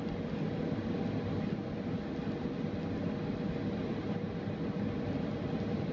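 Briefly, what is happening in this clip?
Boeing 737-400 cabin noise during the landing approach: the steady drone of its CFM56-3 turbofan engines and the airflow past the fuselage. It is a loud, even hum with a faint steady whine held in it.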